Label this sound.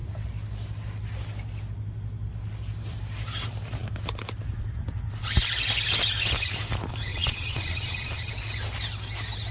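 fishing reel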